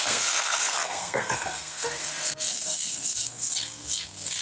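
Oyster omelette frying in hot oil in a frying pan: a loud, steady sizzle that thins out after about two seconds. A single sharp click comes about halfway through.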